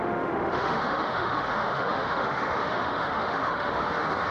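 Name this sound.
textile machinery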